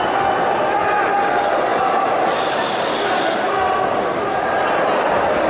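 Boxing arena ambience: many voices of a crowd chattering and calling out in a large hall, with a brief hiss about two and a half seconds in.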